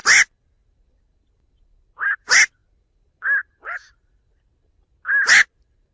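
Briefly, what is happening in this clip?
Black-crowned night heron flock calls: short, sharp 'quok' calls, about two dozen of them, coming singly or in quick twos and threes with short pauses between. This is a recording used as a lure to call the birds in.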